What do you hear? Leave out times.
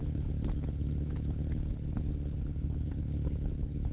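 Suzuki Bandit's inline-four engine running loud through a short stubby exhaust, idling at an even speed.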